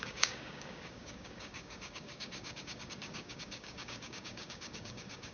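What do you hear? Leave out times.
Small hand file rasping against a plastic model ejection seat, filing off molded-in seat belts.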